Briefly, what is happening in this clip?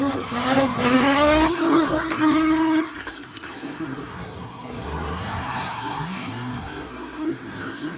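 Car engine revving hard at a street sideshow stunt, its pitch climbing and holding high several times, with tires squealing and skidding as the car spins.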